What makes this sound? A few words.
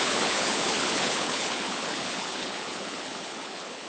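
foliage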